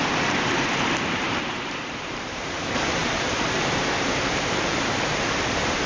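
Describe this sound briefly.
River rapids: a loud, steady rush of white water pouring over rocks.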